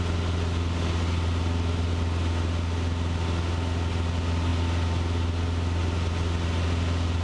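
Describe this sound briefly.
Cessna 150's four-cylinder Continental O-200 engine and propeller running steadily in cruise flight, heard inside the cabin as a continuous low drone.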